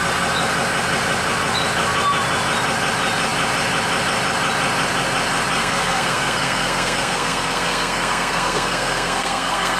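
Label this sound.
diesel engine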